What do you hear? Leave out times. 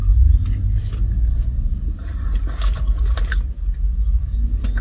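Close-up chewing and biting into crispy fried chicken wings.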